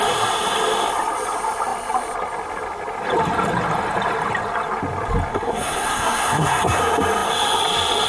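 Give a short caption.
Scuba diver breathing through a regulator underwater.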